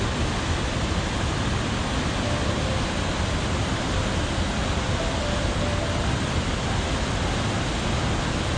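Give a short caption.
Wide waterfall rapids: white water rushing over and between rocks, a steady, deep rushing noise that does not let up.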